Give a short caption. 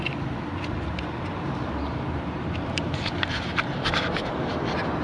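Small plastic clicks and scrapes from a car door courtesy-light housing and its wiring connector being handled and unplugged.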